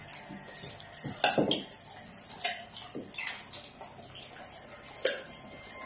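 Dog nosing a raw carrot about on a tiled floor: scattered sharp taps and clicks on the tile at irregular intervals, the loudest pair near the end.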